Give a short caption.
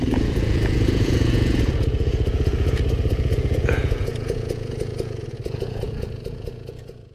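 Dirt bike engine running as it is ridden along a dirt trail, heard from the bike itself, its pitch shifting with the throttle.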